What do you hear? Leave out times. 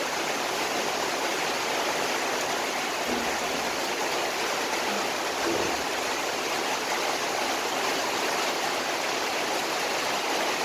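Steady rushing hiss from a gas stove burner heating a wide pan.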